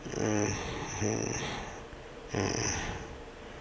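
A man murmuring to himself under his breath while thinking: three faint, low murmurs close to the microphone.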